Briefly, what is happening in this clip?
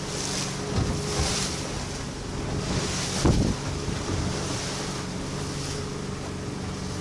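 Twin Yamaha 150 outboard motors running steadily as the boat moves through open water, under wind buffeting the microphone and the rush of water and wake. A few short thumps.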